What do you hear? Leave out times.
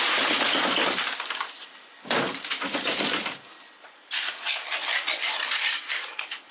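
Metal rake tines scraping and clinking over stony dirt.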